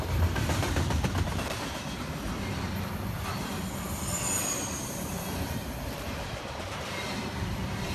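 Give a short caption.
BNSF intermodal freight train's well cars rolling past close by: a steady rumble of steel wheels on the rails with clickety-clack over the joints. A few brief high-pitched wheel squeals come and go.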